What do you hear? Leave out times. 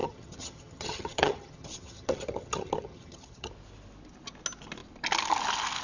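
Scattered knocks and clatter of a stainless steel airpot and paper cups being handled.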